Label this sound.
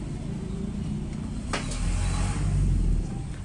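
engine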